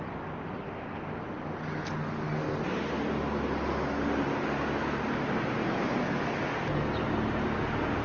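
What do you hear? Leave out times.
Road traffic: a steady noise of passing cars and engines.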